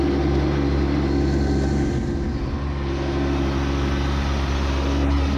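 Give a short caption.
Kubota B2601 compact tractor's three-cylinder diesel engine running steadily as the tractor drives up and lifts logs in its root rake grapple.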